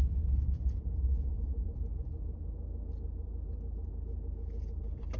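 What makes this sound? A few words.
car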